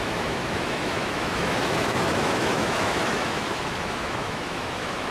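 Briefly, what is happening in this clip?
Small Baltic Sea waves breaking and washing up a sand-and-pebble beach.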